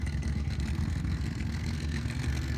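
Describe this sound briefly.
Hot rod engines running with a steady deep rumble.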